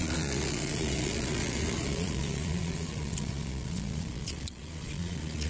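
A motor vehicle's engine running close by, a steady low rumble, with a few light clinks of metal spoons against a ceramic plate about halfway through and near the end.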